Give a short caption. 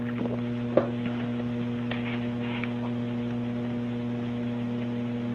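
Low, steady electrical mains hum on the recording line, with a few faint clicks.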